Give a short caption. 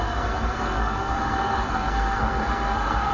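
Motorcycle engine running while riding.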